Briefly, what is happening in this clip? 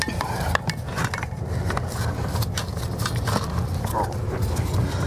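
Hands slipping small fittings back onto a Sealand RV toilet: scattered clicks, knocks and scrapes of plastic and metal parts, over a steady low hum.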